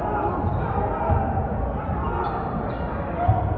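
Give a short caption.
Basketball being dribbled on a hardwood gym floor, with spectators talking throughout in a large, echoing gym.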